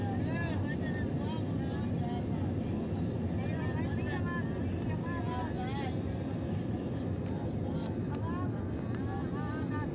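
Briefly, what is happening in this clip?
Airliner cabin noise heard from a window seat: a loud, steady rumble of the jet engines and rushing air.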